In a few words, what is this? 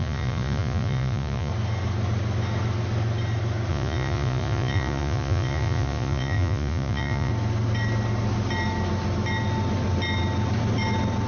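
diesel locomotive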